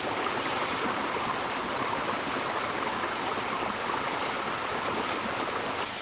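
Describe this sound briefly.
Steady rush of running water, like a forest stream.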